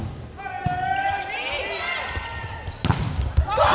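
Volleyball being struck hard: one sharp smack about three seconds in, followed by a few lighter knocks, as a spike is blocked at the net.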